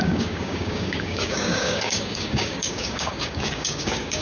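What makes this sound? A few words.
rooster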